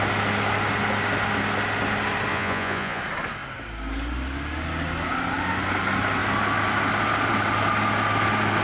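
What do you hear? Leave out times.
CAT D6R XL bulldozer's diesel engine running steadily under load as it pushes earth.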